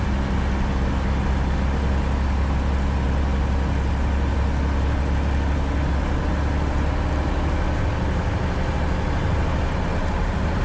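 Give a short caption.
Mercedes-Benz Unimog U 406's six-cylinder diesel engine pulling the truck along, heard as a deep steady drone.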